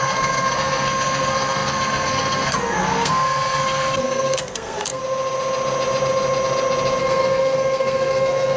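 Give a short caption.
An old horizontal production milling machine running on its own through its auto-cycle, driven by three-phase motors from a VFD.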